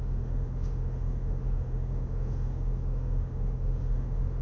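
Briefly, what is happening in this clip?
Steady low rumble of a car, heard from inside its cabin.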